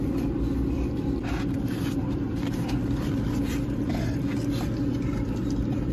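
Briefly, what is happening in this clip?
Steady low hum inside a car's cabin, with scattered light clicks and rustles close to the microphone.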